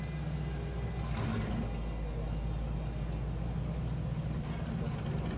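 Classic V8 cars driving slowly past at close range: a steady low exhaust rumble, with a brief swell of higher noise about a second in. The cars include a custom 1940s pickup and a C3 Corvette Stingray.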